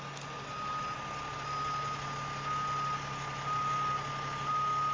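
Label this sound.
tow truck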